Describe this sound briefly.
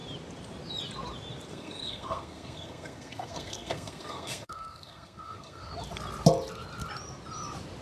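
Domestic fowl calling.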